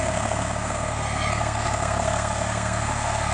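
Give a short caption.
Eicher 485 tractor's diesel engine running steadily under load, pulling a rotavator that churns wet paddy mud.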